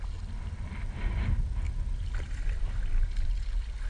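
Canoe paddling: a paddle dipping into the river, with water splashing and dripping beside the canoe, over a steady low rumble that grows louder about a second in.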